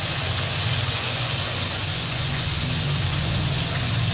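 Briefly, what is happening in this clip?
Flour-coated chicken pieces deep-frying in a pan of hot oil on a low flame: a steady, dense sizzle of bubbling oil.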